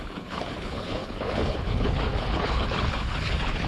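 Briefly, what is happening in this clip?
German Luge 115 sled's runners scraping and hissing over the snow of a toboggan run, mixed with wind rushing on the microphone.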